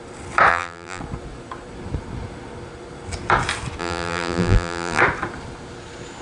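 Knife chopping onion on a wooden cutting board: three sharp strikes, about a second in, at about three and a half seconds and past five seconds, with a few lighter taps between.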